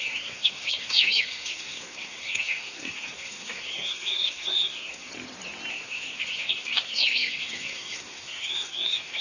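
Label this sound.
applause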